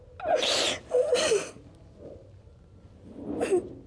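A woman sobbing: two loud, breathy sobs in quick succession starting about half a second in, then a shorter sob near the end.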